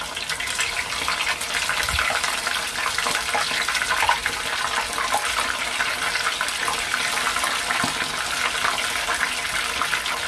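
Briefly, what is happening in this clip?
Batter-coated squid rings deep-frying in hot oil in a saucepan: a steady, dense sizzle and crackle of bubbling oil as more pieces are dropped in.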